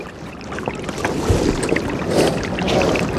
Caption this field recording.
People on the beach with little water streaming and smooth stones